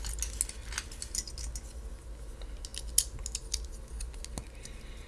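Small plastic LEGO bricks clicking and rattling as hands sift through a loose pile on a tabletop, many light irregular clicks over a steady low hum.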